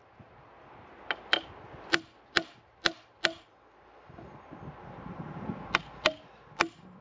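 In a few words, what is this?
mallet on axe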